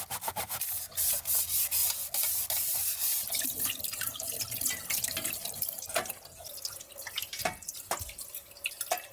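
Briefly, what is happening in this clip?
Tap water running into a small stainless steel sink while dishes and a plastic lid are scrubbed with a brush and rinsed, with scattered clinks and knocks of the dishware against the sink.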